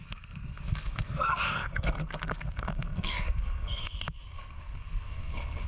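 Water sloshing and splashing close around a camera held at the surface by a swimmer, under a steady low rumble, with scattered splashes and a brief shout about one and a half seconds in.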